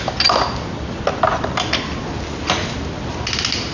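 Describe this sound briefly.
Ratcheting torque wrench clicking as spark plugs are tightened down, in short quick runs of clicks and single clicks spread through.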